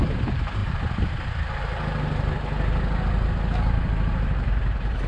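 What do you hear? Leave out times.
A motor vehicle's engine running with a steady low rumble.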